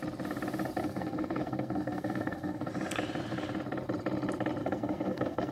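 HMV 103 wind-up gramophone turning a 78 rpm shellac record: a steady mechanical hum from the running turntable, with scattered small clicks.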